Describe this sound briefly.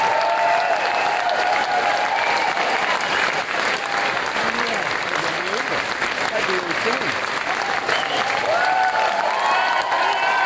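Concert audience applauding: steady, loud clapping throughout, with cheers and shouted voices over it.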